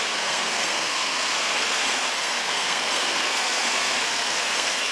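Natural gas escaping under pressure from a fractured 8-inch pipeline, a loud, steady rushing hiss.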